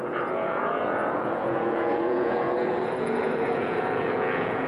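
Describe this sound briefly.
NASCAR Craftsman Truck Series race trucks' V8 engines running on a road course, their notes rising and falling repeatedly as the trucks accelerate, shift and brake through the corners.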